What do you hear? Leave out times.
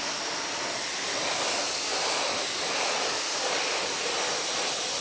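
Active VE52 pressure washer rinsing a car wheel.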